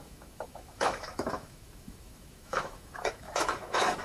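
Cardboard Funko Pop box being handled and opened: scattered rustles, scrapes and light clicks, coming thicker and faster in the last second and a half.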